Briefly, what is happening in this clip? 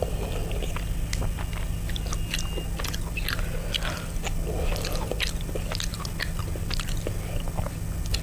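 Close-miked chewing and wet mouth sounds of soft vegetable khichuri eaten by hand.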